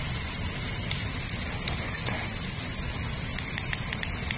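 Steady, high-pitched chorus of night insects, with a few faint clicks in the second half.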